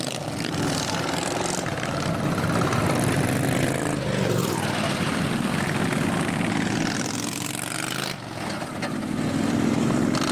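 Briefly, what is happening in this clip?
Engines of modified racing lawn tractors revving hard as they race, their pitch repeatedly rising and falling as they accelerate and back off.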